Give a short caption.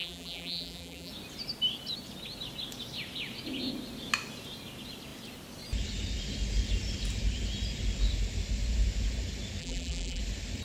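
Small wire whisk stirring melted chocolate and cream in a bowl, with a few short clinks and scrapes against the bowl. Birds chirp faintly in the background over a low rumble of ambient noise.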